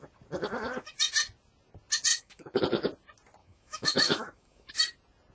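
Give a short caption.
Doe goat and her newborn kid calling to each other.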